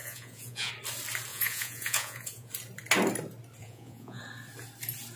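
Keys jangling and a door lock and handle clicking, with scattered rattles of handling, and one louder sound about two and a half seconds in that falls quickly in pitch. A steady low hum runs underneath.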